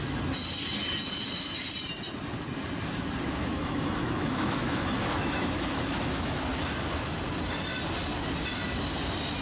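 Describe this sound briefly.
Freight train of flatcars rolling steadily past a road crossing: a continuous rumble of steel wheels on rail, with high, thin wheel squeal coming and going.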